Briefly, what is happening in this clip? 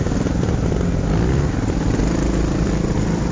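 Trials motorcycle engines running under load on a steep off-road climb, the revs rising and falling continuously as the riders work the throttle.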